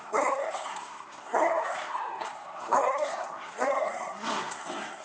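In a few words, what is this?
dog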